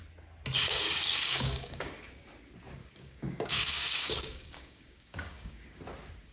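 Water from a bathroom sink faucet, turned on and run briefly twice, each time for about a second, splashing into the basin. A few light knocks fall around the runs.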